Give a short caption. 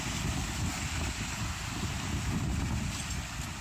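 Rushing and splashing water as a Ford Ranger pickup wades through a shallow river, pushing a bow wave around its wheels, with wind buffeting the microphone.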